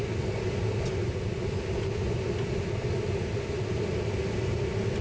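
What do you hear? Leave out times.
Vehicle driving on a gravel dirt road: a steady rumble of engine and tyres, with a few faint ticks now and then.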